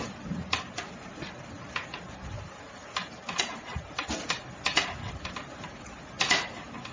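Knitting needles clicking irregularly as stitches are purled by hand.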